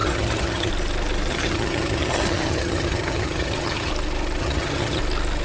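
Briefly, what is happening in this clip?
Diesel truck engine idling steadily.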